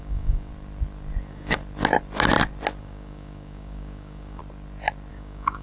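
Computer mouse clicks: a quick run of sharp clicks about one and a half to two and a half seconds in, then a few fainter single clicks, with some soft low bumps near the start.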